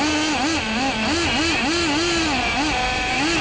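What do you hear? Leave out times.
Nitro engine of a radio-controlled car heard from a camera mounted on the car, revving hard and lifting again and again as it laps, its pitch climbing on the straights and dropping for the corners, with quick stuttering dips between. A thin steady high whine runs under it.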